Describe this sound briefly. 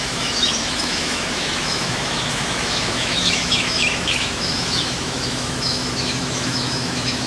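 Birds chirping off and on over a steady low hum.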